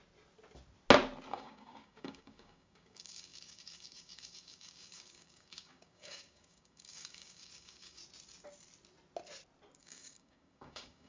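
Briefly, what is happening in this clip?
Black peppercorns crushed in a stone mortar with a pestle: a quick run of cracks and knocks.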